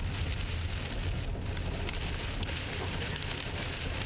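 Heavy rain and hail pelting the roof and windshield of a moving car, a dense run of fine ticks heard from inside the cabin. Under it runs a steady low rumble of the car's tyres on the wet, hail-covered road.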